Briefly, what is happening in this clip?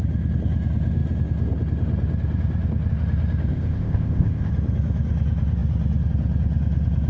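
Harley-Davidson Low Rider S's Milwaukee-Eight 114 V-twin idling steadily.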